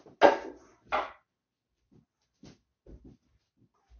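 Wooden cane striking a wooden wing chun dummy: two sharp wooden knocks about half a second apart, near the start, then a few faint taps.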